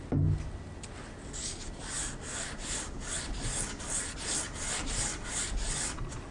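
400-grit silicon carbide abrasive paper rubbed back and forth over an aluminum beam, about three rasping strokes a second, for the finish abrasion that roughens and cleans the surface for bonding a strain gauge. There is a single thump about half a second in, before the strokes start.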